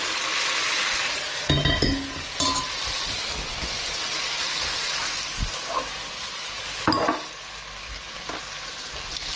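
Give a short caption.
Pasta and smoked bacon sizzling as they fry together in a pan, being stirred, with a few sharp knocks against the pan.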